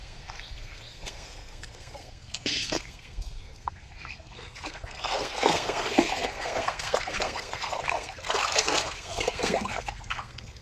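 Caught fish thrashing in shallow muddy water and in a water-filled metal pot: a dense run of splashing and sloshing from about four and a half seconds in until near the end, quieter water sounds before it.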